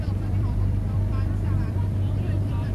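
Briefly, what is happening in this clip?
A passenger ferry's engine droning steadily and loudly, a deep even hum that does not change, with passengers' voices talking faintly over it.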